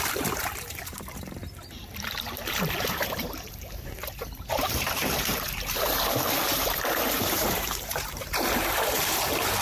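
Splashing and trickling water: a fish splashes into a tarp-lined water tank at the start, then a man dives and moves under the pond's surface, churning the water in uneven surges.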